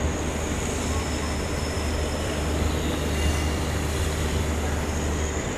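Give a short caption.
Steady low rumble of an Indian Railways passenger train, heard from inside a coach.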